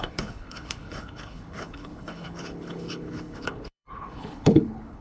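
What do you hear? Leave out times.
Irregular small metallic clicks and scrapes of hands working a screw and bracket at the hood latch on the underside of a carbon fibre hood.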